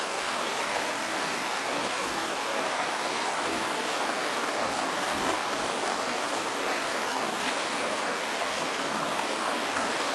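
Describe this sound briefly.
Mountain stream running over rocks and small cascades: a steady rush of water that holds even throughout.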